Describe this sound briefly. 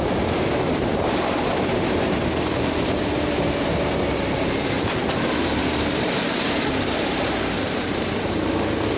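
BMW R 1150 RS boxer-twin engine running under way, its note rising and falling a little with the throttle, under steady wind rush on the microphone.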